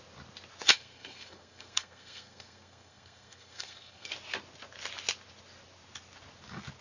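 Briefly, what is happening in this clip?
Paper pages of a spiral-bound scrapbook journal being turned by hand: irregular rustles, flaps and snaps of paper.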